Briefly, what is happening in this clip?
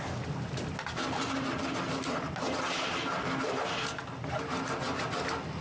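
Spicy minced meat sizzling in oil in a frying pan while a wooden spatula stirs and scrapes it against the pan.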